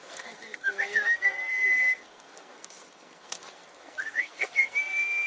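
A high whistle sounded twice, each time a quick upward slide into a steady held note about a second long, the second note slightly higher than the first.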